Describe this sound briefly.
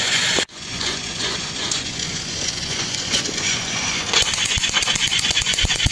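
Battery-powered Plarail-style toy train engines running on plastic track: a steady high motor whir with gear clatter, the engines pushing against each other nose to nose.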